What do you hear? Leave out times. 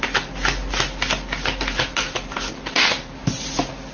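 Tarot deck being shuffled by hand, a dense run of quick card clicks and flutters, with cards laid down on the table one at a time.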